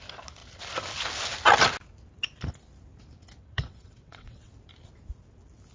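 A short-handled hoe scraping and chopping into dry, dusty soil: a loud, scratchy rasp that stops abruptly about one and a half seconds in. After that it is much quieter, with a few sharp clicks and faint rustles of dry leaves and twigs being handled.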